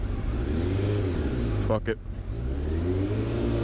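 Sportbike engine revved up and eased off twice, its pitch rising and falling each time.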